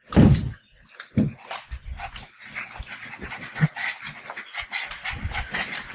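A Pomeranian and a German Shepherd play-wrestling: panting and snuffling with short low growls, and quick clicks and scuffs of paws on the hard floor. A loud thump about half a second in is the loudest sound.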